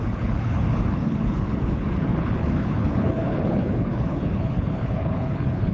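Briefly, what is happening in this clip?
Boeing 787's jet engines running as it taxis.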